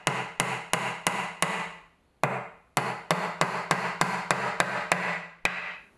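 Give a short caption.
Restored antique steel claw hammer driving nails into a wooden board.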